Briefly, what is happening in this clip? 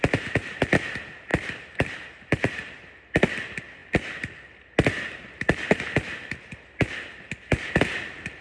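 Fireworks going off at close range.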